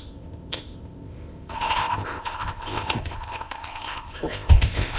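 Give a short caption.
A few sharp clicks.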